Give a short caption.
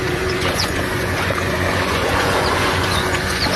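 Wind rumbling on the microphone over small waves lapping at the shoreline, with a faint steady hum underneath.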